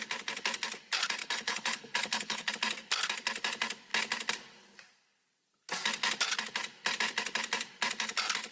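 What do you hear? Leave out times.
Electromechanical pinball machine's relays and switches clattering in a rapid, continuous run of clicks.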